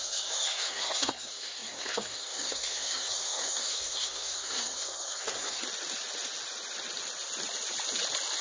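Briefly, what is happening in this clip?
A garden hose jet rushing steadily into a plastic kiddie pool, with a Great Pyrenees puppy's paws splashing in the water.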